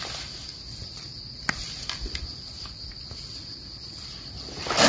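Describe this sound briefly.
Insects keep up a steady high buzz. Faint rustles and snips come from hands cutting a mushroom in the grass.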